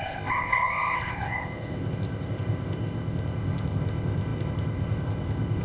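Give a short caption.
Thermomix TM6 lid being unlocked and lifted off the bowl after sautéing.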